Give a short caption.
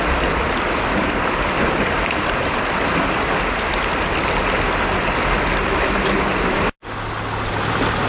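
Swollen, fast-flowing muddy river in flood, its water rushing steadily at the bank's edge.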